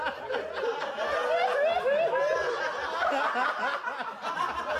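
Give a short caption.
A group of men laughing hard together, many voices overlapping in a steady stream of laughter mixed with some talk.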